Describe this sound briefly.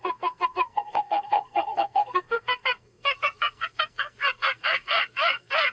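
Crackin' Up Coco Monkey plush toy chuckling and chattering in baby-monkey sounds from its built-in speaker as it dances and spins.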